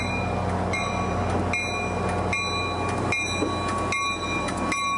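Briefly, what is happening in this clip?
F40PH-3C diesel locomotive sounding three blasts of its air horn as it approaches, the last one loudest.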